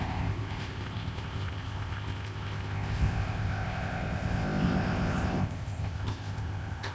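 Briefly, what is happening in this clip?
Diesel tractor engine running under load as it tows a set of discs through sandy soil, its note rising and falling as the load changes, louder as it passes.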